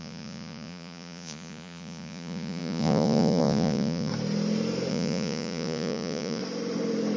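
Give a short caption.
Modified cars' engines revving and accelerating past in a run of short clips.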